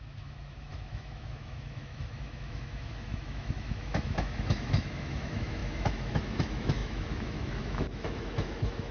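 Two-car diesel multiple unit approaching and passing close by, its diesel engine running with a low rumble that grows louder. From about three and a half seconds in, its wheels click sharply over the rails.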